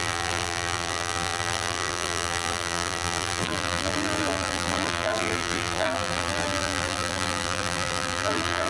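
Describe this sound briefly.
Kohler Command 25 hp V-twin engine running the backhoe's hydraulic pump, its pitch sagging and recovering again and again as the boom and bucket are worked under load. A few sharp knocks come through now and then.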